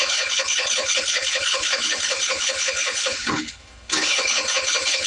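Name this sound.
scooter engine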